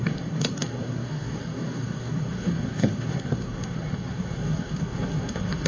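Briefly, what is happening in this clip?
Small metallic clicks and scrapes of a screwdriver and fingers working on a brass mortise lock cylinder as its cam screws are taken out.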